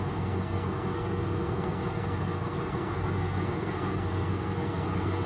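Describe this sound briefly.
Kubota DC-70 rice combine harvester running in the field, its diesel engine and threshing machinery going steadily as it cuts rice. The low engine note pulses evenly.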